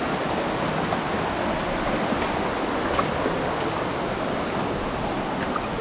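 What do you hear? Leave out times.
Steady rush of a shallow, rocky stream running over boulders and small rapids, with a few faint clicks.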